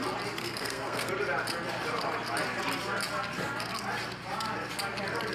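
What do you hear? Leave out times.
Poker chips clicking steadily as a player handles a stack at the table, under a low murmur of voices.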